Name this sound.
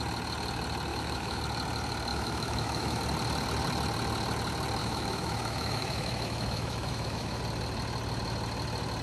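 truck engine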